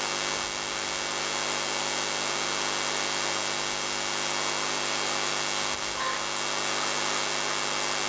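Steady droning hum made of several held tones over a hiss, coming from the film montage's soundtrack played over the hall's loudspeakers.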